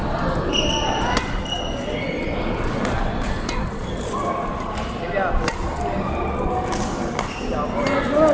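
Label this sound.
badminton racket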